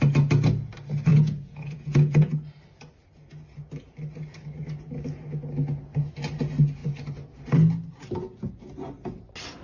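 A cat rubbing against a vacuum cleaner's ribbed hose: repeated soft rubbing and scraping strokes over a low, steady hum, with a few knocks near the end.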